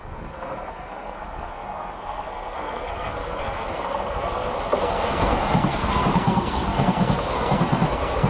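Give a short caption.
A train passing at speed on the main line. A high ringing builds as it approaches.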